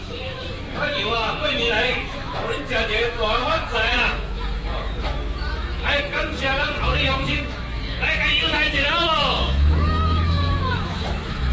Minsheng Rd., Houli Dist., Taichung City - Selling fish sound
traditional markets, vendors selling sound, Selling fish sound
Taichung City, Taiwan, 22 January